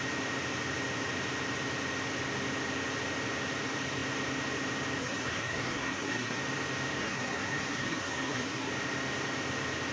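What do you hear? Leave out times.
SDMO generator set running steadily at its rated 1500 rpm with no load on it, a loud even engine drone with a thin steady high whine over it.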